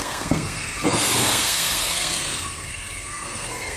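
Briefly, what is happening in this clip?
Cloth and a cloth measuring tape being handled on a table: rustling and sliding.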